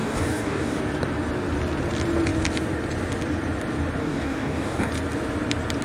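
Steady engine and tyre noise inside a car driving slowly, with a faint hum that wavers a little in pitch and a few light ticks.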